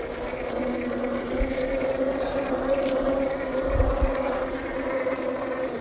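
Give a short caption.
Electric drive of a 1/10 scale RC crawler (Hobbywing Fusion brushless motor and gearbox) whining as it drives, the pitch shifting with speed.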